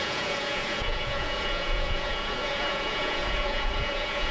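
Southern Railway Q class 0-6-0 steam locomotive no. 30541 standing at rest, blowing off steam: a loud, steady hiss with several faint tones running through it.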